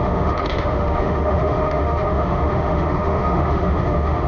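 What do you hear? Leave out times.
Steady wind rush and road rumble on the microphone of a camera mounted on a road bike's handlebar, riding at about 23 to 30 km/h, with tyre noise from the wet road.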